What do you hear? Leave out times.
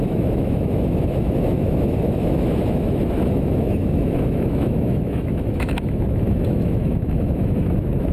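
Mountain bike descending a dirt fire road: steady wind buffeting on the bike-mounted camera's microphone over the rumble of tyres rolling on dirt and gravel.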